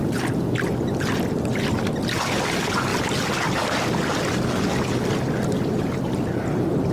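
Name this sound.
water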